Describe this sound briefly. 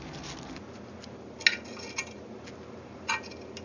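Chopsticks clicking and clinking lightly against a ceramic bowl as lettuce and grilled pork are laid onto rice noodles.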